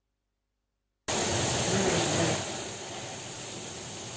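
Rain and wind on the microphone: a loud, steady hiss that cuts in abruptly after about a second of silence and eases a little about halfway through.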